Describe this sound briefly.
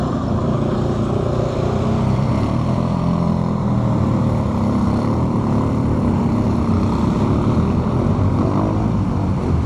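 Quad bike (ATV) engines running and revving as the quads wade through a shallow river, with water splashing around them.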